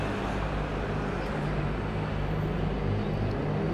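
Steady low hum of city street background noise, with no single event standing out.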